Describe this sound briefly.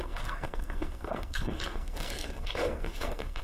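Close-miked biting and chewing of a crisp waffle ice cream cone: a steady run of sharp crunches.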